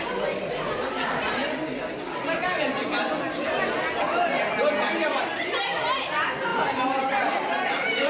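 Many people talking at once in a steady din of overlapping chatter, with no single voice standing out.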